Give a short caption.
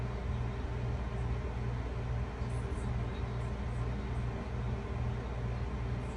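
Steady low hum and hiss of background room noise, with a few faint high ticks.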